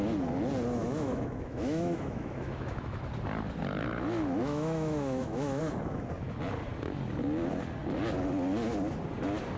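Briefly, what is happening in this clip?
2017 KTM 250 XC-W two-stroke dirt bike engine ridden hard, its revs rising and falling over and over as the throttle is worked on and off, with frequent knocks and clatter from the bike over bumps.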